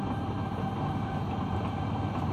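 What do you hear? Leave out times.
Diesel engine of a John Deere 670G motor grader running steadily as it grades dirt, a low drone.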